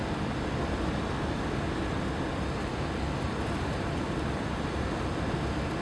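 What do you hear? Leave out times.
Cessna 172SP's four-cylinder Lycoming engine and propeller running steadily on final approach to landing, heard from inside the cockpit as an even drone with a rushing hiss over it.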